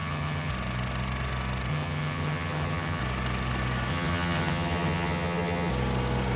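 Kubota BX23S compact tractor's three-cylinder diesel engine running steadily while the tractor drives, shortly after a cold start. It gets slightly louder from about halfway through as the tractor comes closer.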